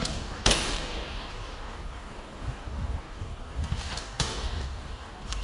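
BMX bikes rolling over a concrete floor: a steady low rumble of tyres, with two sharp knocks, one just under half a second in and one a little past the middle, as the bikes bump and clatter.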